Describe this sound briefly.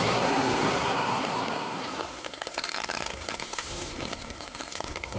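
Small SOTO gas canister stove burning under a metal mug with a steady hiss and a faint whistle.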